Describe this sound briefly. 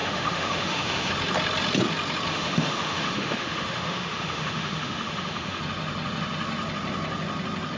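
Ford 7.3 L Powerstroke turbo-diesel V8 idling steadily.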